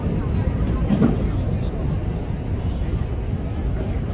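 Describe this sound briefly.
Busy city street ambience: passers-by talking in the background over a steady low rumble.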